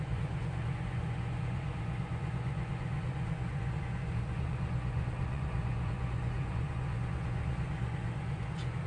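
Excavator's diesel engine idling steadily while it feeds jumper cables to charge the crane's freshly refilled batteries.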